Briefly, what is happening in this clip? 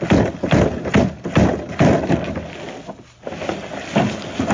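A series of hard knocks and thumps.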